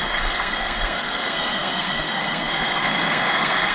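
Surf washing over a rocky shore, a steady hiss of surging water.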